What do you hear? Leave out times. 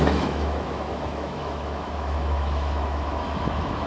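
WDM3A diesel-electric locomotive passing at speed.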